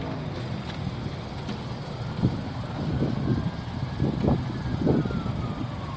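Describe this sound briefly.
Knocks and rattling clanks of a rigid wheelchair frame with its wheels off, being lifted and handled into a car through the driver's door.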